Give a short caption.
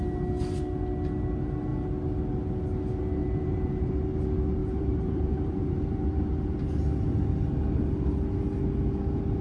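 Passenger train running, heard from on board: a steady low rumble with a motor whine that slowly rises in pitch as the train gathers speed.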